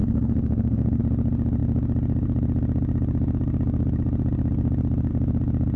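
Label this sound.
motorcycle engine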